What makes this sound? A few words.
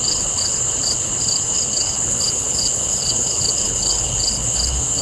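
cricket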